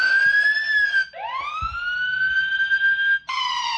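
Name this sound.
phone siren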